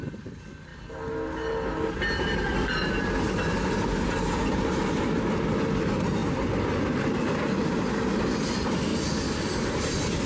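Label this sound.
freight train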